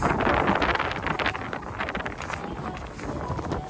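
Wind buffeting the microphone: a loud, rough rushing that surges in gusts, heaviest in the first second and easing a little after.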